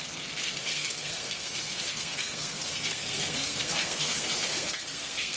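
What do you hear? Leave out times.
Heavy thunderstorm rain pouring down as a dense, steady hiss, shifting abruptly in level a few times.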